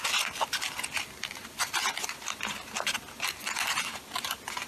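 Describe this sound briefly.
Square sheet of origami paper being folded and pressed into creases by hand: a continual run of crisp paper crackles and rustles.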